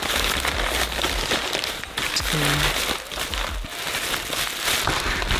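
Brown kraft packing paper crumpling and bubble wrap crinkling as a part is wrapped by hand: a dense, continuous run of rustles and crackles.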